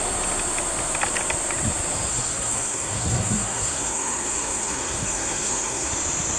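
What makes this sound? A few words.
insects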